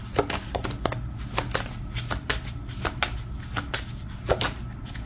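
A deck of tarot cards being shuffled by hand: a string of sharp card flicks and taps at an uneven pace, a few each second.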